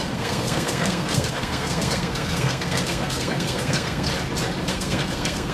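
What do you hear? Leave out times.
Antique flat-belt-driven lathe running off the line shaft, its gears and belts clattering steadily while it takes a thread-cutting pass.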